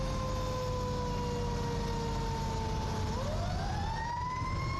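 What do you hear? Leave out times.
Fire truck siren wailing in one long slow cycle.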